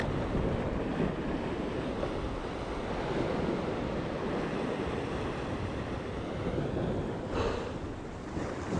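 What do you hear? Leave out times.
Sea waves washing against a rocky shore, with wind buffeting the microphone.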